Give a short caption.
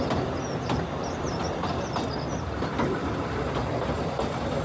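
Narrow-gauge train running, heard from an open coach: a steady rumble of the carriages on the track with frequent sharp clicks of the wheels over the rail joints.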